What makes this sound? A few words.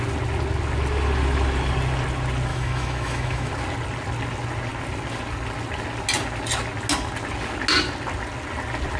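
stirring pot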